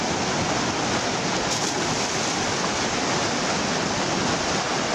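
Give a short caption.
Loud, steady rushing of a fast-flowing, muddy river tumbling over rocks.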